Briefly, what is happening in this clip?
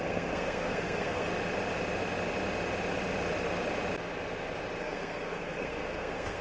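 JR Kyushu YC1 series hybrid diesel railcar with Hitachi VVVF inverter drives, arriving.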